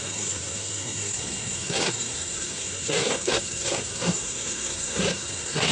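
Industrial sewing machine stitching mesh cap panels together in short bursts, about seven quick runs over the last five seconds. Its motor hums steadily beforehand.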